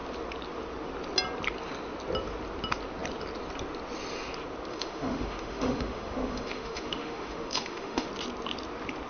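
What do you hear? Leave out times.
Close-up eating sounds: chewing, wet mouth smacks and fingers squishing soft finger-millet dhido and curry, as scattered small clicks over a steady background hiss.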